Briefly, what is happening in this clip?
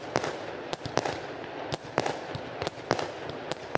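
Consumer firework battery (cake) firing.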